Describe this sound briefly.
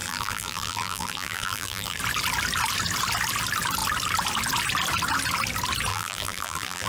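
Water jets from a splash-pad sprinkler mat spraying and pattering onto the plastic, a steady fine splashing with raccoons dabbling in it.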